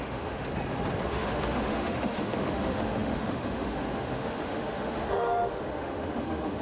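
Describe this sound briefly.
A train passing close by.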